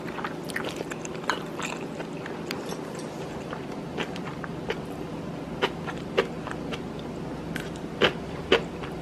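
Close-up eating sounds: chewing mouthfuls of bacon kimchi fried rice, with small clicks of a metal spoon against a ceramic plate over a steady low hum. A few sharper clicks come in the last few seconds.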